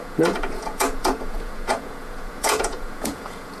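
A small screwdriver and its metal Torx bits clicking, about six sharp separate clicks spread over a few seconds, as different bit sizes are tried and swapped for the screw.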